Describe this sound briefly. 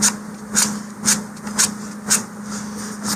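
Sandpaper wrapped around a wooden sanding block rubbing across the face of a thin wooden rocket fin.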